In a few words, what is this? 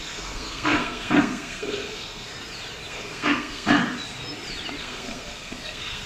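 spatula stirring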